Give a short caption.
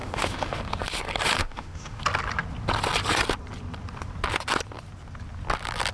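Plastic blister pack with a cardboard backing being torn and peeled open by hand: irregular crackling of the stiff plastic and short ripping sounds of the card.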